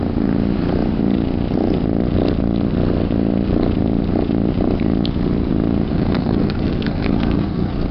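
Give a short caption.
Calico kitten purring steadily close up.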